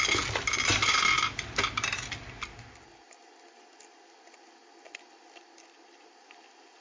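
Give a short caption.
Hands squeezing and kneading slime, making wet crackling, popping and squishing.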